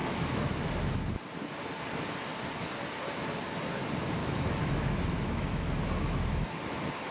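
Steady rush of falling and moving water mixed with wind. A low rumble of wind buffeting the microphone comes in about one and a half seconds in and cuts out abruptly about a second before the end.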